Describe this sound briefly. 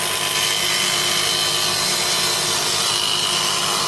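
Table saw running while wood is fed through the blade, cutting a slot in a chair rocker held in a jig for a spline repair.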